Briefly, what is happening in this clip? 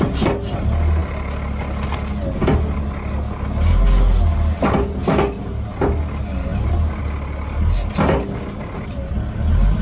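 Wheel loader's diesel engine running steadily, heard from inside the cab, with a handful of sharp knocks and clanks as the raised bucket tips its load into a trailer.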